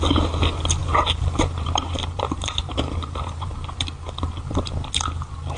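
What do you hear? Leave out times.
Close-miked mouth sounds of biting into and chewing a soft strawberry cream bun filled with jam: many small wet clicks and smacks.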